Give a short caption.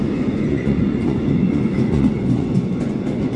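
Freight train of covered sliding-wall wagons rolling past close by: a steady, loud rumble of wheels on rail with faint high wheel squeal on top. The wagons are running over track that the uploader calls deformed.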